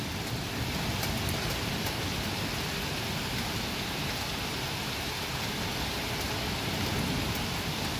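Steady rain falling during a thunderstorm, with a faint low rumble of thunder about six and a half seconds in.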